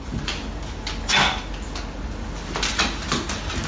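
Dogs' claws clicking and tapping on a hardwood floor as they walk about, with one sharper knock about a second in.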